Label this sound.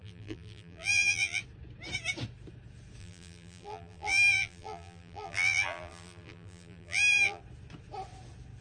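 goat kid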